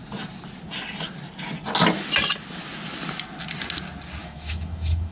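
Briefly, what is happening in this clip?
Sharp metallic clicks and clinks of hand tools and metal parts being handled while a new bearing is fitted to the conveyor's drum shaft.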